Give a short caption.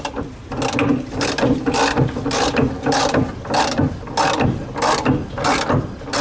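Ratchet wrench clicking in repeated strokes on the crankshaft pulley nut as a 1955 Porsche 356's engine is turned over slowly by hand.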